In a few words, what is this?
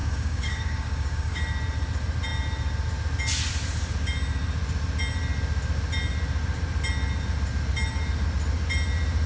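passenger train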